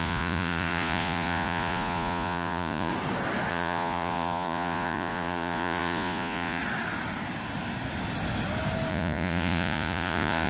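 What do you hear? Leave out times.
Harrier jump jet hovering, its Pegasus turbofan running loud and steady.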